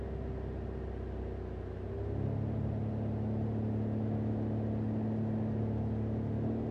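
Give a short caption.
Single-engine light aircraft's piston engine and propeller droning in the cockpit during approach.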